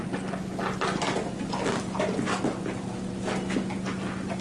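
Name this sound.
cat paws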